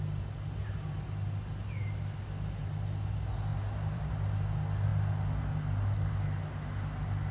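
Forest ambience: a steady high-pitched insect drone over a steady low rumble, with two faint short chirps about a half and one and a half seconds in.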